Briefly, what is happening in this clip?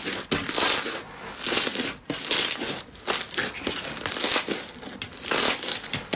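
Bubble-filled foam slime being pressed and squeezed by hand, its trapped air bubbles popping in a dense run of crackles.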